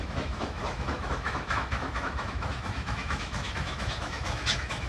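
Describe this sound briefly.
Norfolk & Western Class J 611 steam locomotive pulling away with its train: a string of sharp exhaust chuffs over a low rumble, the beat speeding up as the engine gathers speed.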